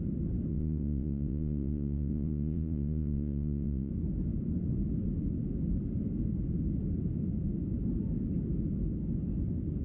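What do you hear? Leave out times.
Steady low rumble of a jet airliner's engines and rushing air heard inside the cabin during the climb after takeoff, unchanging throughout.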